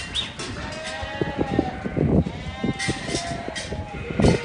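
Several sheep bleating in long, overlapping calls, with short knocks and clatter among them.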